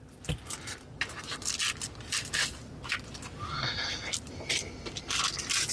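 Raw pork chops being flipped by hand on a foil-lined sheet pan: faint, scattered rustling and crinkling of the foil with soft handling noises of the meat.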